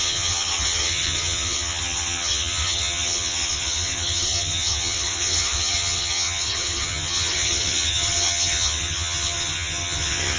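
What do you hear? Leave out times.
Electric sheep-shearing handpiece on an overhead drive shaft running steadily as it shears the fleece off a sheep, with a constant low motor hum underneath.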